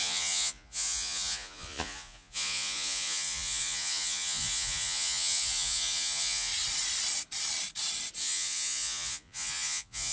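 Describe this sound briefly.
Aerosol can of rust-protection paint hissing as it sprays, in bursts broken by short pauses.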